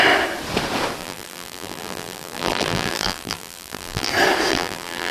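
Metal conduit and a hand conduit bender being handled after a 45-degree bend, with soft handling noise and a few sharp metallic clinks about three seconds in.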